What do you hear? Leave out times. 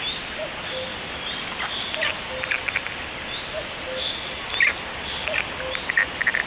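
Birds calling in forest.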